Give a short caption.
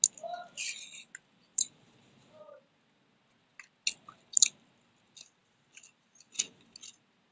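A person chewing a mouthful of rice and fish curry, with irregular wet mouth smacks and clicks.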